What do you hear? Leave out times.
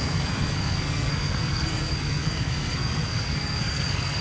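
Steady low rumble of outdoor background noise, with a faint steady high-pitched tone above it.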